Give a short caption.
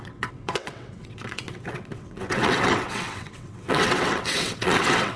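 A knife slicing cucumber on a wooden cutting board in quick clusters of strokes.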